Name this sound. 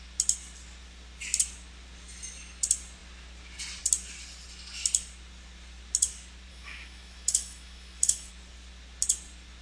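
computer mouse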